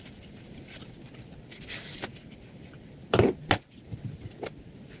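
Sharpening stones being handled and picked from a stack: a short scraping slide about one and a half seconds in, then two sharp clacks about three seconds in, followed by a few light clicks.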